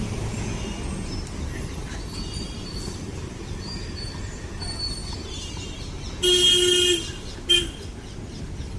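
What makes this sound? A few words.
car horn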